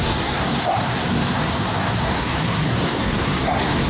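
Heavy rain falling steadily on the ground and roofs as an even hiss, with two short faint sounds, one about a second in and one near the end.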